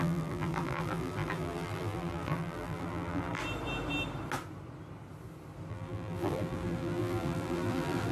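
Light clicks and taps of small tool-kit parts being handled in a hard plastic tool case, over a steady low motor hum that drops away for about a second and a half past the middle and then returns. A brief high squeak near the middle.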